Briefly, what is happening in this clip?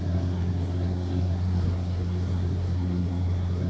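Boat engine running steadily while underway, a constant low drone with no change in speed.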